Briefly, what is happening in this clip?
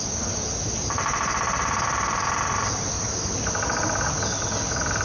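Steady, high-pitched chorus of autumn crickets.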